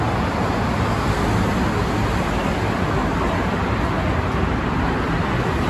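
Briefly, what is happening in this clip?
Steady hum of busy road traffic, cars and buses running past without letting up.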